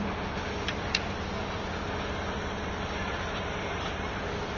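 Steady mechanical hum and rumble of a running escalator, with a couple of sharp clicks about a second in.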